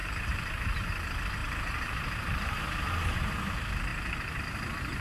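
MAN fire engine's diesel engine running steadily, with an even hiss above it.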